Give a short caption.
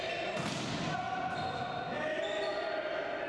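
Volleyball rally in a large echoing sports hall.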